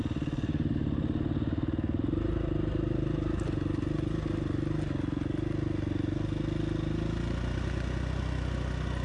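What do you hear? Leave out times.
Dirt bike engine running under way on a trail, heard from the rider's own bike.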